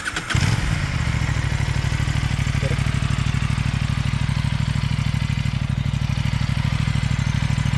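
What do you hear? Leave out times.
Aprilia RS 457 parallel-twin engine firing up, settling to a steady idle.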